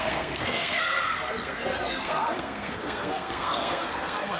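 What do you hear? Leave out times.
Indoor soccer ball being kicked and bouncing on a wooden sports-hall floor, with voices calling, all echoing in the large hall.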